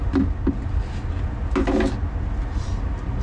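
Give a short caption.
A handful of sharp knocks and clicks over a steady low rumble.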